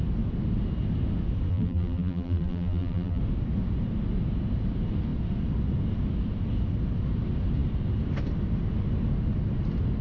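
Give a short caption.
Shinkansen bullet train running at speed: a steady low rumble with a faint, constant high whine and a few light clicks.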